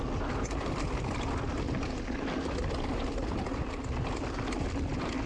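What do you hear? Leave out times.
Mountain bike descending a rocky downhill trail: wind rushing over the GoPro's built-in microphone, with the tyres and bike rattling and knocking over rocks.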